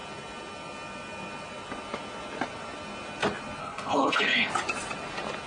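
A faint steady electrical hum, then a sharp click and a brief clatter of knocks and rattles near the end.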